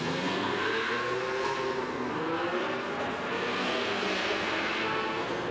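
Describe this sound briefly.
A line of Ferraris, among them V12 grand tourers such as an FF and a 599 GTB, revving and accelerating away one after another.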